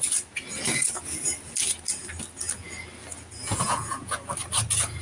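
Comic books being handled and shuffled: faint rustling of paper with scattered light clicks and taps.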